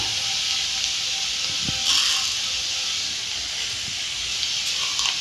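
Hot oil sizzling steadily in a kadhai with browned onion and freshly added cumin and mustard seeds, with a brief louder sizzle about two seconds in and a few faint taps of the spoon.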